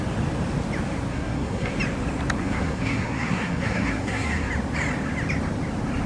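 Birds calling: a quick run of short, falling chirps through the middle, over a steady low background rumble.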